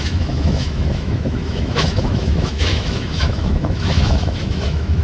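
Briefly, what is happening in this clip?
Wind buffeting the microphone: a steady low rumble under a hiss that swells in short, irregular gusts.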